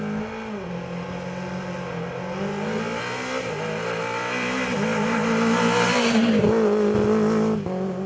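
Rally car engine running at high revs on a special stage, its note dipping briefly several times and climbing again. It is loudest as the car comes close, about five to seven seconds in, then drops away suddenly.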